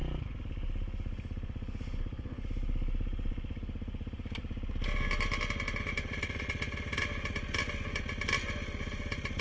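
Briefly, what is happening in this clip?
Dirt-bike engines idling steadily.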